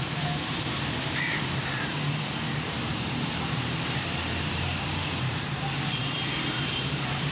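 A steady low mechanical hum over constant background noise, with a few faint bird calls.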